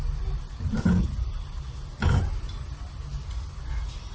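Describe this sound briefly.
Whole sweet potatoes being set one after another into a pot of water, giving about six short, dull knocks against the pot and each other.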